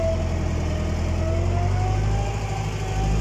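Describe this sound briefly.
Tractor engine running steadily under load, heard from inside the cab, while the tractor pulls a subsoiler through heavy, wet ground. A whining note slowly rises and falls over it.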